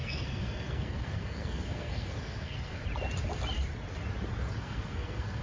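A few short, high bird chirps scattered over a steady low outdoor rumble.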